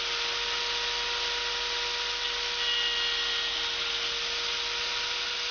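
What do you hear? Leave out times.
Wood router running at high speed with a steady whine, its bit cutting a wooden turning that spins on a lathe, with the lathe running under it.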